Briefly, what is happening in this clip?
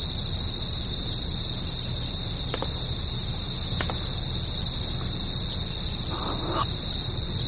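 Night-time crickets chirping as a steady high-pitched drone, with a few faint clicks scattered through it.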